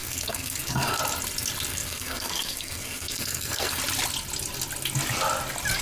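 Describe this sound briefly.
Faucet running into a bathroom sink, with water splashing as it is scooped up by hand.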